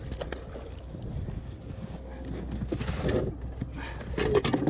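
Wind buffeting the microphone and water splashing as a hooked red drum thrashes at the surface beside a small boat, then a few knocks and clatter about four seconds in as the landing net is grabbed off the deck.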